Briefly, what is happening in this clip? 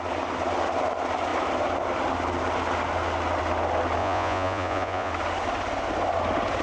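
Sikorsky S-92's main and tail rotors and twin turboshaft engines running as it hovers low and moves in to set down, a steady beating rotor sound with turbine noise.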